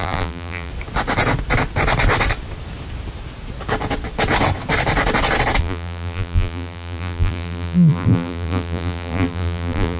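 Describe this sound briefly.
Thin laser-cut plywood model parts being handled, with scraping and rubbing of wood and scattered light clicks.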